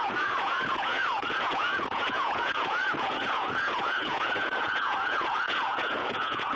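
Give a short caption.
Emergency vehicle siren, most likely a police car's, in a fast yelp.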